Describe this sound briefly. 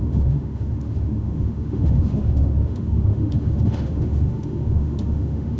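Steady low rumble of a car's engine and tyres on asphalt, heard from inside the cabin while driving at a steady pace.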